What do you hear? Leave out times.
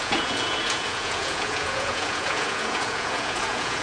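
Soaked dried jujubes and tamarind pulp frying in hot mustard oil in a large wok (kadai), a steady sizzle.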